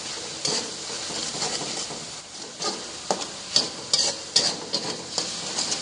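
Metal spatula stirring and scraping sambal of sliced tomato and chili in a wok while the oil sizzles steadily. In the second half, a run of sharp scrapes of the spatula against the wok.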